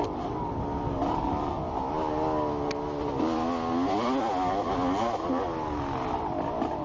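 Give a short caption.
Enduro motorcycle engine heard close from the bike itself, revving up and down again and again as the rider accelerates and backs off on a dirt trail.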